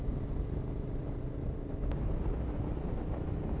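Royal Enfield Interceptor 650's parallel-twin engine running at a steady cruise, under wind and road noise. A single faint click about halfway through.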